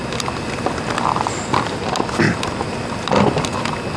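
Light rustling and scattered small clicks from handling script pages, with one louder sharp knock about three seconds in.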